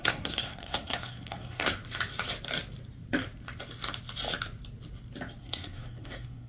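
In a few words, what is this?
packaging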